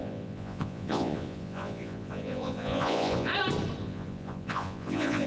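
A padel ball being struck back and forth during a rally. Several sharp knocks come at irregular intervals, clustered near the start and again about two and a half seconds in, with faint voices between them.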